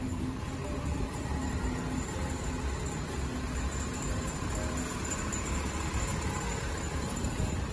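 Steady low rumble of busy city street noise, with no single sound standing out.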